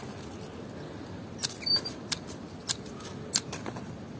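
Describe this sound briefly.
Hand pruning shears snipping through dry stems and roots of a heuchera clump: about ten crisp, irregular cuts, trimming away old growth while the plant is divided.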